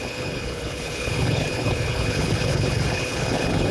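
Electric kitchen mixer running steadily with a whine, its beaters churning through ingredients that are not at room temperature, so the motor is working hard. The low churning grows heavier about a second in.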